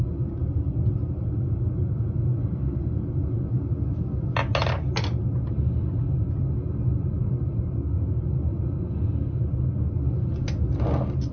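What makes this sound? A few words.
hand tool scraping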